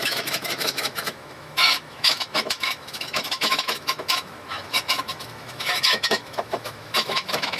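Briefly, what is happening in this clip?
Scraping and clattering of hand work at the rear of an old electric golf cart, as a floor jack is set under it and pumped.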